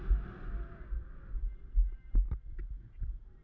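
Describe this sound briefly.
A pony galloping, heard through a camera worn by the rider: a fast, rhythmic low thudding of hoofbeats and the camera jolting, with sharp knocks and clicks throughout.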